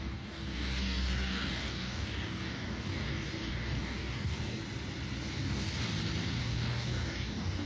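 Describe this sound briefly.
Road traffic: a steady low rumble of cars going by.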